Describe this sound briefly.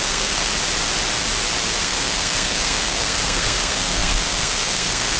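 Steady hiss of recording noise, strongest in the high frequencies, with a faint low hum and a few faint short clicks.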